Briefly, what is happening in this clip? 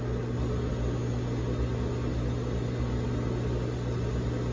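Steady electric hum of a Juki industrial sewing machine's motor left running, unchanging throughout.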